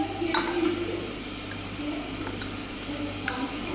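A plastic spoon clinking against a glass bowl a few times while stirring a mixture, with a steady low hum underneath.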